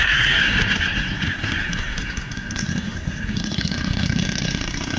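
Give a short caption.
Riding a Yamaha YBR125 motorcycle: wind rushing past the camera fades as the bike slows, leaving the quieter running of its single-cylinder engine.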